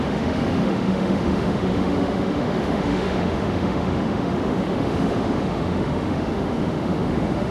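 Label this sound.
ambient noise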